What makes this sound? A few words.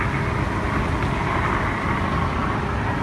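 traffic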